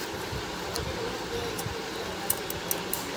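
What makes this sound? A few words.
carbon brush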